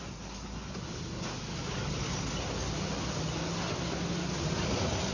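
Open-sided safari truck driving along, its engine running steadily under broad road noise that grows a little louder about one and a half seconds in.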